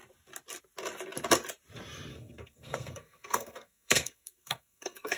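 A plastic diamond-painting drill tray being fetched and set down: a run of light plastic clicks, knocks and rustles, with a sharper click about four seconds in.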